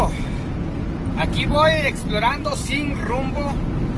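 Steady low road and engine rumble inside a moving car's cabin, under a man talking.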